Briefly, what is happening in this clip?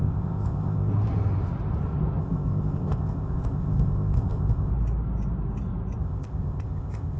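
Honda Accord's 1.5-litre turbocharged four-cylinder engine, fitted with an AEM cold air intake, running under way, heard from inside the cabin as a steady low rumble with road noise.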